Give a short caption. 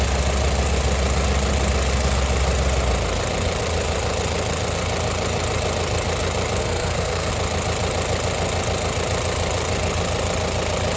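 Farm tractor's diesel engine running steadily while it works through deep mud.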